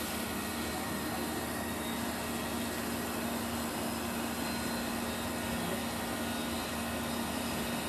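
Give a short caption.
Electric coffee machine running steadily, a loud rushing hiss over a low hum with a few steady tones.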